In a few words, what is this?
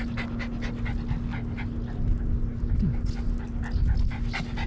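dog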